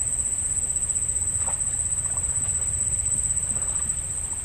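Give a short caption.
Insects droning in one steady high-pitched note, over a constant low rumble.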